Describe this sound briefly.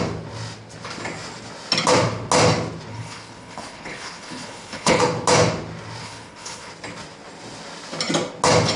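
Garage door torsion spring being worn a turn at a time with steel winding bars.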